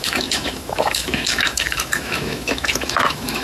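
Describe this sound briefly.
Close-up chewing and biting of lemon and lime wedges with the seeds left in: irregular wet smacks and small crunches.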